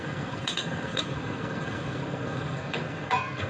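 Stainless steel plate clinking and knocking as it is handled and set down on a kitchen counter: a quick double clink within the first second, another just after, then two more about three seconds in, the last and loudest ringing briefly. A low steady hum runs underneath.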